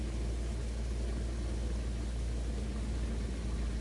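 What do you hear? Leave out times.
A John Deere tractor engine running steadily under load while it drives a Khokhar Harambha multicrop thresher, with the thresher's machinery running alongside.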